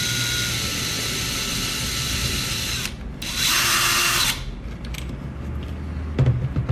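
DeWalt cordless drill/driver driving screws into a steering wheel's hub assembly. It runs steadily for about three seconds, stops, then gives a second, louder burst of about a second. A few light clicks and a knock from handling the parts follow.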